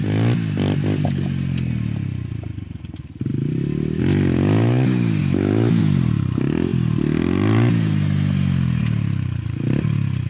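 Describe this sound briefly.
Honda TRX90EX quad's small single-cylinder four-stroke engine revving up and down over and over as the throttle is blipped to lift the front wheels for wheelies.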